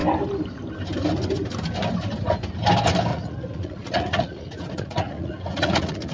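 Racing pigeons cooing in the loft, with a thin stream of water running into a stainless steel pot.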